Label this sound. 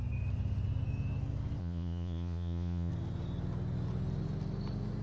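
motor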